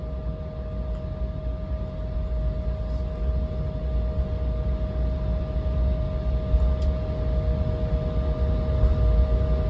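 Cabin noise of a JAL Embraer E170 taxiing after landing: the engines running at taxi power with a deep rumble and a steady whine, slowly growing louder.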